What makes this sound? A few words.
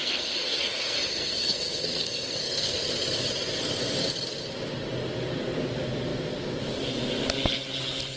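jet aircraft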